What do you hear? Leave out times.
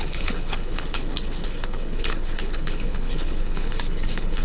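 Folded origami paper crinkling with many small sharp clicks as the pleated tail feathers are pulled out and spread by hand, over a steady background hiss and low hum.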